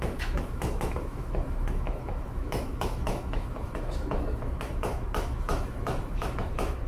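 Chalk writing on a chalkboard: a quick, irregular run of sharp taps and short scratches, several a second, as each handwritten stroke goes down.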